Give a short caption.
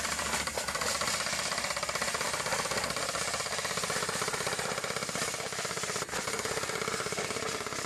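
Borehole drilling rig running, its percussive drill hammering rapidly and steadily amid a hiss of compressed air. The sound grows louder through the clip.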